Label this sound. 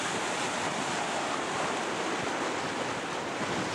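wind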